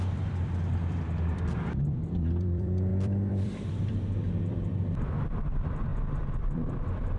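Turbocharged four-cylinder engine of a modified Ford Focus ST running under way, a steady low drone heard from inside the cabin, with a few small shifts in pitch as the car speeds up and eases off.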